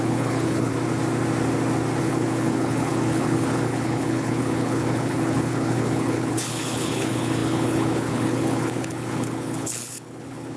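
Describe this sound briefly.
Steady electric hum with a low buzz from running shop machinery.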